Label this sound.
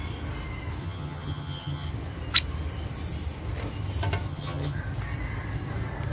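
laughingthrush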